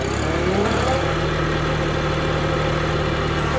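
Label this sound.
tractor engine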